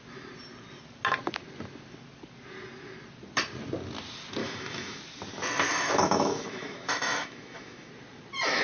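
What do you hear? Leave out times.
Small metal wheel rim for a model truck being handled on a tabletop: a few sharp light metallic clicks and taps.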